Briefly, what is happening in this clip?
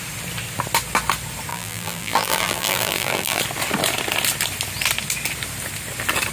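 Two sharp knocks of a stainless-steel bowl set down on a table.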